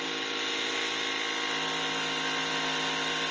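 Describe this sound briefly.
Ridgid Octane 18V brushless cordless jigsaw cutting 3/4-inch birch plywood with its orbital action set to 0 for a clean cut, running steadily throughout, with a vacuum drawing dust through a hose on the saw's dust port.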